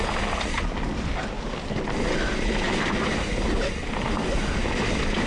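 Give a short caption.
Wind buffeting the microphone: a steady rushing noise with a deep rumble underneath.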